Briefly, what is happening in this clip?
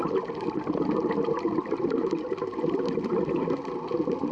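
Scuba diver breathing through a regulator underwater.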